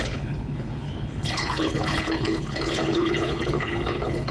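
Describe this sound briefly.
Orange juice poured from a carton in a steady stream into a glass carafe over ice, the filling note rising slowly in pitch as the carafe fills up.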